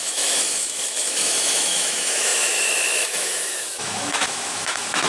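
Oster electric hand mixer running steadily, its beaters whipping whipped-cream frosting in a stainless steel bowl. About three and a half seconds in it gives way to a few sharp clicks and knocks.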